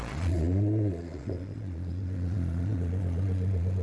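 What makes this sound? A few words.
car engine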